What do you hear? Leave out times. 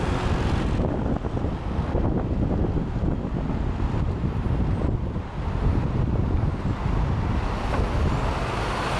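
Road traffic passing close by, with wind rumbling on the bike-mounted microphone.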